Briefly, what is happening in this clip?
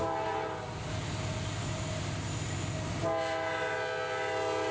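A CSX freight train's multi-chime air horn sounds two long blasts, a short one and a long one, the signal for a grade crossing.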